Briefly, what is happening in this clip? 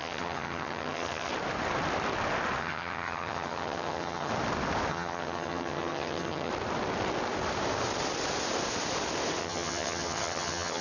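Steady rushing noise of a turbine-powered RC sportjet in flight, mixed with wind buffeting the microphone.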